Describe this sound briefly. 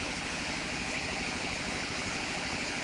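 Large vertical band saw running and ripping planks of mango wood fed through by hand: a steady, continuous cutting noise from the blade in the timber, with the machine running underneath.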